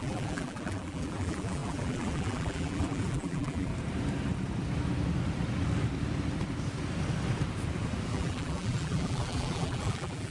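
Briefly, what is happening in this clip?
A long procession of motorcycles, mostly cruisers, riding past one after another, many engines running together in steady engine and road noise.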